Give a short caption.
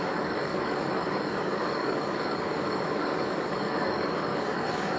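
Bernz-O-Matic JT539T swirl-flame propane brazing torch burning steadily into a small melting furnace: a continuous rushing flame noise at full heat.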